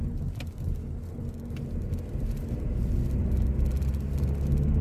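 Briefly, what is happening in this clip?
Car engine and road noise heard from inside the cabin while driving.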